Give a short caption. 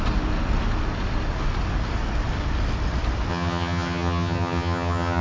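BYD B12D battery-electric double-decker bus driving slowly past at close range while turning, heard as a steady low rumble of tyres and road noise rather than an engine note.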